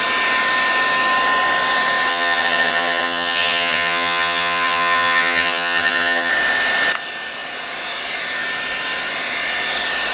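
Handheld craft heat tool blowing hot air over wet alcohol ink on acetate to push the ink and dry it: a steady fan rush with a high, steady whine. About six and a half seconds in it turns noticeably quieter, then slowly builds again.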